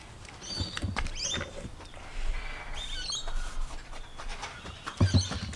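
Small birds chirping in short, high, gliding phrases, repeated several times, with a few dull low knocks from a hard plastic case being handled.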